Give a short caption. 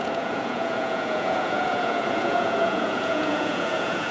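Seibu Railway electric commuter train moving slowly along the platform, its motors whining in several steady tones that drift slightly in pitch over the rumble of the wheels.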